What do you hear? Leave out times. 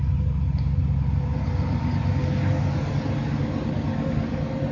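Big old carbureted car engine idling steadily just after being started, over the steady high tone of a central vacuum blower drawing off its exhaust.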